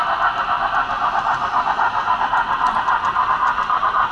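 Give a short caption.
N scale model freight train rolling along the track, a steady rushing clatter of wheels and motor that pulses quickly and evenly.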